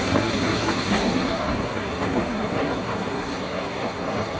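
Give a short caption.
N700S Shinkansen train pulling out of the station; its running and wheel-on-rail noise fades steadily as it moves away.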